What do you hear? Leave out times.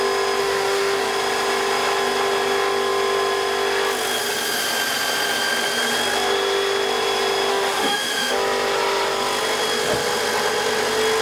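A few sharp metal clicks and knocks at a bench vise.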